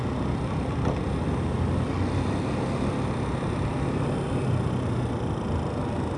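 Motorcycle riding at low speed, its engine and the wind and road noise on the bike's camera mic making a steady low rumble.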